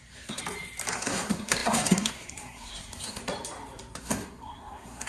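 A cat scuffling and thumping on a hard vinyl floor as it pounces on and rolls after a feather wand toy. There is a run of scrapes and knocks in the first two seconds, loudest near the end of that run, then a couple of single knocks.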